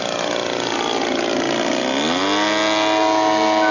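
Engine of a radio-controlled scale model airplane flying past, a buzzing engine note whose pitch falls gradually, drops sharply about two seconds in as the plane goes by, then holds steady.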